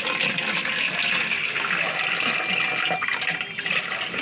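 Kitchen faucet running water into a stainless-steel sink. The flow starts abruptly just after the start and splashes steadily, easing off near the end.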